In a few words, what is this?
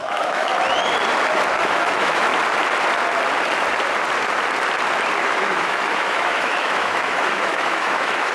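applause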